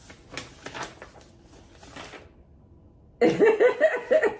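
A few soft rustles, then about three and a half seconds in a person's voice, loud and broken into quick pulses.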